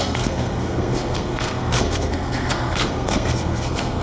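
Tarot cards being shuffled and handled by hand: a quiet, irregular run of small card clicks and flicks.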